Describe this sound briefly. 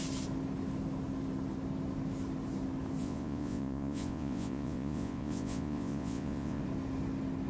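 Ballpoint pen writing on bare skin.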